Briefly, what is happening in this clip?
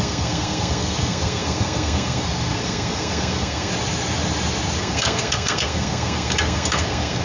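Gas furnace burners running.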